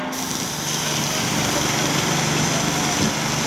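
Paint-spraying machine's motor running steadily, with the hiss of paint spraying from hose-fed spray guns.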